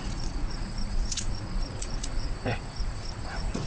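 Crickets chirping steadily with a regular pulsing trill, joined by a few sharp clicks and small low knocks about halfway through.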